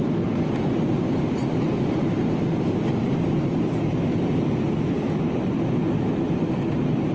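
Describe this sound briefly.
Steady cabin drone of a Boeing 777-200ER in flight, the rush of airflow and its Pratt & Whitney PW4074D engines heard from a window seat over the wing. Low and even throughout.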